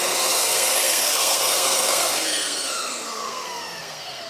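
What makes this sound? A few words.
belt sander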